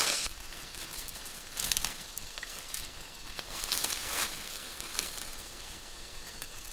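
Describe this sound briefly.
Dry leaf litter, bamboo and leafy branches rustling and crackling irregularly as a person moves through forest undergrowth and handles foliage and bamboo sticks.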